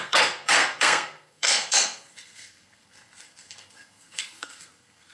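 Hammer blows driving a wooden piece into a tight interlocking joint: about six sharp strikes in the first two seconds, then a couple of faint knocks as the wood pieces are handled.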